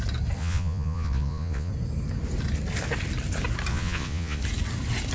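Footsteps in grass and leaf litter, with scattered light clicks and rustles from a wire-mesh fish trap being handled and carried, over a steady low rumble.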